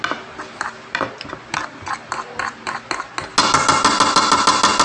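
Metal spoon and fork clinking and scraping against a plate: scattered taps at first. About three and a half seconds in comes a louder, rapid run of ringing clinks, roughly eight a second, lasting nearly two seconds.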